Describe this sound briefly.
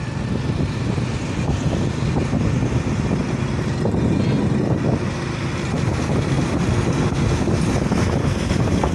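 Steady engine and road noise heard from a moving vehicle on a highway.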